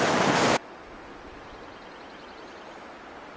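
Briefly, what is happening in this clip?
Snowmelt mountain creek running over rocks, a steady rush of water.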